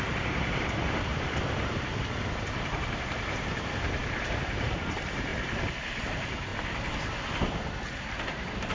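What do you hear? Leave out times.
A vehicle driving over a salt flat.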